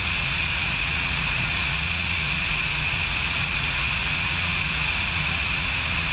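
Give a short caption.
Light aircraft's propeller engine droning steadily in level flight, with a constant pitch throughout.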